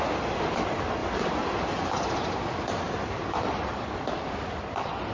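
Footsteps: sharp clicking steps at an even walking pace, about one every three-quarters of a second, over a faint steady hiss.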